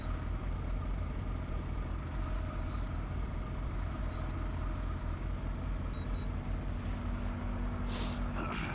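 Heavy 64-tonne truck's diesel engine idling steadily at an even pitch, with a short burst of hiss near the end.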